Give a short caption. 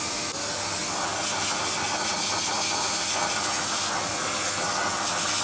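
Ingco wet-and-dry vacuum cleaner running steadily, its hose nozzle sucking dirt off a car's bare metal floor pan: an even, unbroken hiss of rushing air.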